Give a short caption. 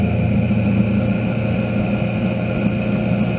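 Motorcycle riding along at road speed, heard from a camera on the bike: a steady engine note with road noise, unbroken throughout.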